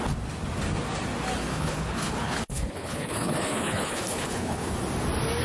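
A woman's short gasp, then steady city street traffic noise from passing cars. The sound drops out for an instant a little past two seconds in.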